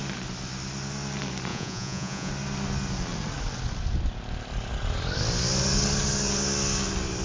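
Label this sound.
pickup truck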